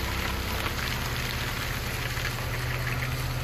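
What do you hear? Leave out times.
Car tyres rolling over a gravel and dirt road: a steady crunching of loose stones under the tyres, with a low engine rumble.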